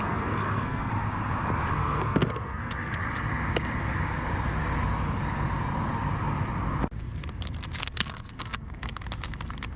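Steady road traffic noise from cars crossing the bridge. About six and a half seconds in it cuts off suddenly to a quieter stretch of rapid, scattered small clicks and ticks.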